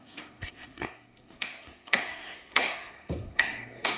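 Footsteps on a tile floor, about two steps a second, sharp taps that grow louder about a second in, each with a short echo off the bare walls of an empty room.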